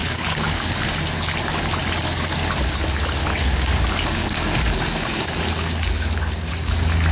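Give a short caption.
Steady rain falling into shallow puddles, heard as a continuous hiss of many small drop ticks.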